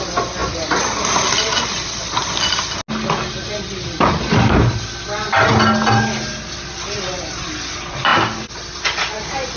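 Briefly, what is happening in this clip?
Dishes and utensils being handled in a kitchen: scattered clinks and knocks of bowls and a spoon.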